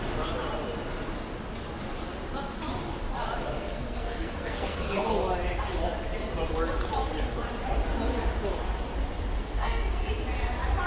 Soundscapes > Urban
Out of Subway, into edge of Times Square
Leaving the subway and exiting the subway station at the edge of Times Square in New York.